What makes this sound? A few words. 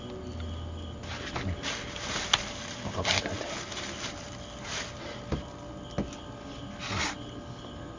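plastic bag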